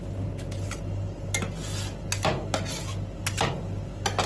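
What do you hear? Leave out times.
Two steel spatulas chopping and mashing KitKat pieces into liquid cream on a cold steel rolled-ice-cream plate. The blades make rapid, sharp clinks against the metal.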